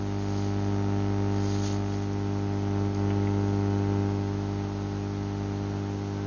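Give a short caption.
Steady electrical hum with a row of higher overtones above it, over a constant hiss: the background noise of the recording, with no speech.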